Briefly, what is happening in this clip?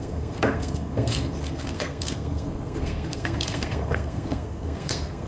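Photocards being handled and slid in and out of plastic binder sleeves: faint, irregular crinkles, scrapes and small clicks.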